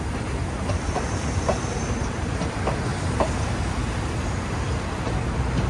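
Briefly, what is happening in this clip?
A train running on rails.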